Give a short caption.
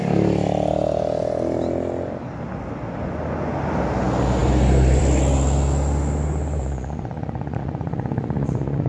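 Motor vehicles, motorcycles and cars, passing one after another on the road, each engine swelling and fading.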